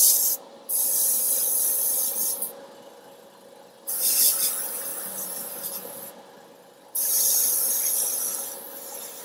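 Airbrush spraying paint in four bursts of hiss, each a trigger pull, broken by short pauses. The last burst fades away toward the end. A faint steady hum runs underneath.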